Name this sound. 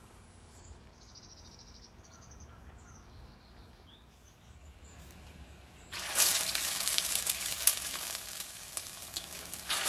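frying food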